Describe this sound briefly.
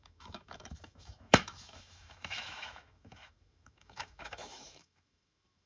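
A DVD case and its packaging being handled.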